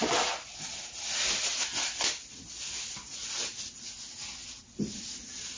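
Dry rustling and crinkling of green flattened rice flakes (cốm dẹp) being handled in their plastic packs and a bowl for mixing. A few sharper crackles stand out, the loudest about two seconds in.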